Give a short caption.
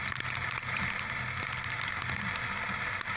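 Car driving on a rain-soaked, flooded road, heard through a camera mounted outside on the hood: a steady hiss of tyres and water spray over a low engine hum, with many sharp ticks of rain striking the camera.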